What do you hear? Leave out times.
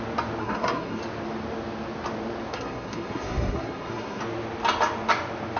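Metal clinks and taps from a steel bolt being pushed through the bench's steel pipe and side plates and a nut being turned on by hand.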